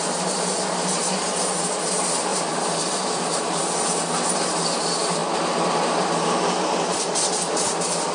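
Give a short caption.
Diesel injection pump test bench running an Isuzu 4JB1 injection pump, a steady mechanical whirr with a hiss of fuel spraying through the test nozzles.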